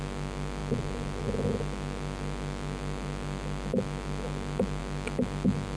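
Steady underwater hum of an aquarium filter in a turtle tank, pulsing about three times a second, as picked up by a submerged camera. A soft knock comes about half a second in, then four short knocks come in the last three seconds, the first the loudest.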